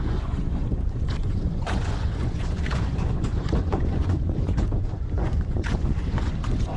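Small boat under way at sea: a steady low rumble with heavy wind buffeting the microphone and irregular splashes of water.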